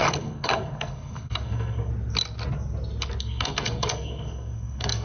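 Sharp clicks and knocks of metal parts being handled on an outboard motor's lower unit, with a quick run of clicks past the middle. A low steady hum comes in about one and a half seconds in.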